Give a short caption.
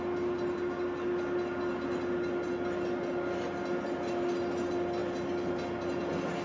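Bilevel gallery passenger cars rolling past close by, their wheels and trucks rumbling on the rails.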